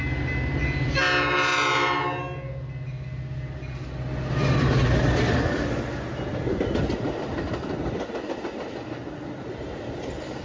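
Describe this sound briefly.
An elevator chime rings briefly as a single steady tone.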